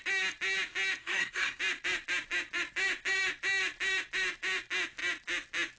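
Duck call blown in the mallard hen's comeback call: a fast, even run of about thirty quacks, roughly four a second, that stops abruptly near the end. It is the call used to turn back mallards that are flying away.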